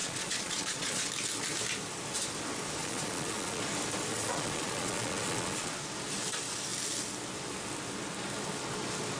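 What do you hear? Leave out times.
Spinach and pan juices sizzling steadily on a hot flat-top griddle.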